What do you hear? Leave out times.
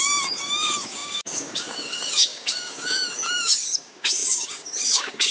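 Baby long-tailed macaque screaming over and over in high, wavering cries, one close after another: distress screams of a baby being held down by a larger monkey.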